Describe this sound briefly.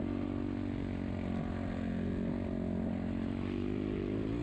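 A 250 cc enduro motorcycle engine, heard from on the bike, running steadily while it rides.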